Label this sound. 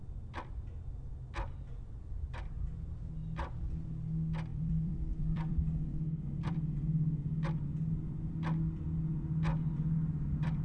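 clock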